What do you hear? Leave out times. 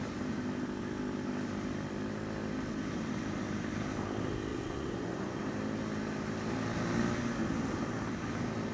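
Pit bike engine running while riding along, at fairly steady revs.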